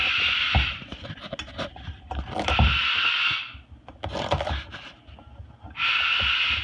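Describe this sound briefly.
Moluccan cockatoo's beak scraping and gouging the hard rind of a whole squash held in a steel bowl.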